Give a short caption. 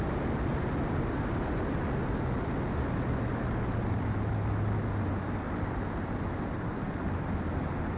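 The motor and propeller of a radio-controlled TopFlite Cessna Skylane scale model in flight, heard from a camera on its fuselage as a steady drone under heavy wind rush.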